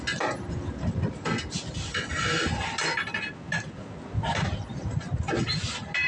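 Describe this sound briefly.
Steel tyre levers clanking and scraping against a steel wheel rim as a tyre is pried off by hand: irregular metallic clinks and knocks, a few of them ringing clangs.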